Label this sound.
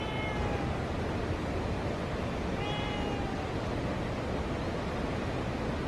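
cat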